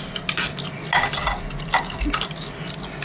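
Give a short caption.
Metal chopsticks clicking and scraping against a ceramic rice bowl as rice is gathered onto a lettuce leaf, a series of sharp separate clicks. Later come close-miked chewing and mouth sounds as a lettuce-and-rice wrap is eaten.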